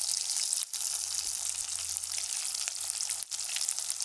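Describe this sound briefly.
Steady hissing noise over a low hum, with scattered faint clicks.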